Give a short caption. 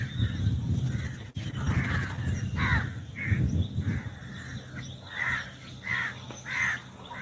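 Birds calling over and over in short calls.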